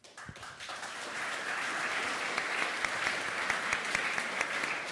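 Audience applauding, a dense mass of hand claps that starts just under half a second in, swells over about a second and then holds steady.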